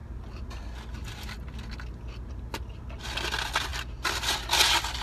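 Fingers picking through crispy fried-batter crumbs in a paperboard food box, rustling and crinkling in bursts over the last two seconds or so, over a steady low hum.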